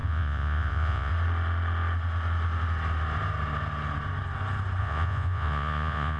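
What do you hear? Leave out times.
Onboard sound of a Formula Vee's air-cooled Volkswagen flat-four engine running hard at racing speed.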